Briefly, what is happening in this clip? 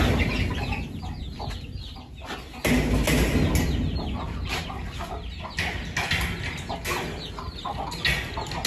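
Country chickens clucking on and off in their pens.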